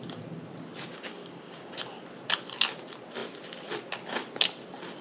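Close-miked eating: quiet chewing at first, then from about two seconds in a run of sharp, irregular crunches and mouth clicks as food is bitten and chewed.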